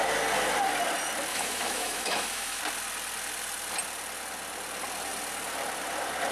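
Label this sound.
tractor engine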